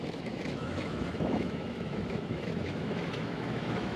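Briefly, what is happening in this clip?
Steady city street traffic noise from passing cars and scooters, with wind buffeting the microphone.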